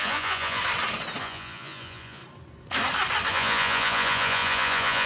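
Car engine cranking over on its starter with the fuel shut off, so it turns but does not fire, as for a compression test. The cranking runs in two stretches of about two and a half seconds each, with a brief break near the middle.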